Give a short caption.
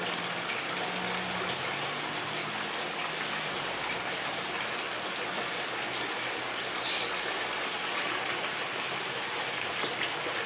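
A steady, even hiss, like rain or running water, with no distinct events.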